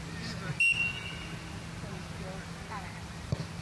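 A referee's whistle blows once, short and shrill, about a second in, signalling the free kick. Near the end there is a single sharp knock as the ball is struck. Faint distant voices sit underneath.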